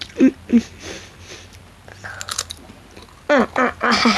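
A person crunching and chewing Pringles crisps, with short voiced sounds between bites. Near the end, louder mouth sounds are followed by a rustle as a hand reaches into the crisp tube.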